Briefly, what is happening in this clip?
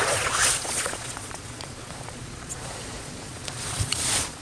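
Lure cast and retrieve with a spinning rod and reel on a river.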